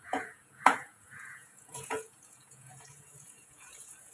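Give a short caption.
Metal slotted skimmer clinking and scraping against the frying pan a few times while turning bhajiyas in hot oil. There are short, sharp clicks.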